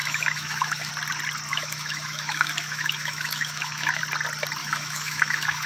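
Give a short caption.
Shallow babbling brook trickling over a small step of flat flagstone rocks: a steady flow of water with many small splashes.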